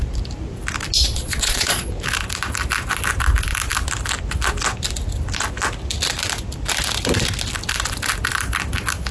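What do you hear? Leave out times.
A Senegal parrot crunching a prawn cracker in its beak: an irregular run of crisp crackles and snaps.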